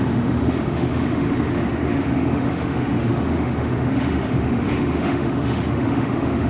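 Steady low rumble of yakiniku restaurant background noise, with a few faint clicks of chopsticks and tableware.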